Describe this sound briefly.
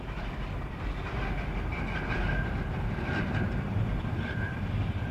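A vehicle passing in the street.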